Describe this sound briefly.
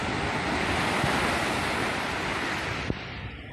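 Sea waves washing onto a shore in two swells.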